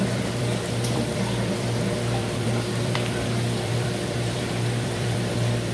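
Steady low hum of aquarium pumps and filtration, with a few faint ticks.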